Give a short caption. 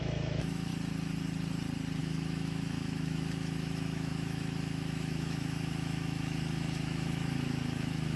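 Grillo walk-behind tractor's 9 hp petrol engine running steadily as its rotary tiller works the soil.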